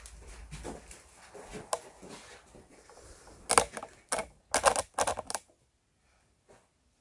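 Rumbling handling noise from a handheld phone, then a quick run of about six sharp clicks over a couple of seconds, followed by near silence.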